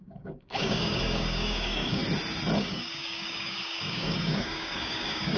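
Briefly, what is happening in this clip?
Cordless drill boring a hole through the campervan roof for the solar cable entry gland.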